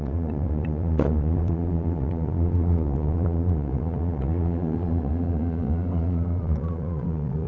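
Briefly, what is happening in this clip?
Car driving on city streets, with steady engine and road noise from onboard.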